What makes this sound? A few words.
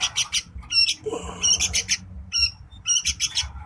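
bulbul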